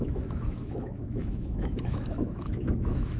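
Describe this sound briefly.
Steady low rumble of wind on the microphone over open water around a small boat, with a few faint clicks from handling.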